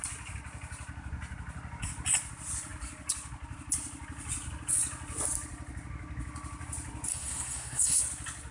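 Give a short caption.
Crunching and sucking sounds of a person eating grilled field crab by hand, with many small sharp cracks scattered throughout, over a steady low rumble.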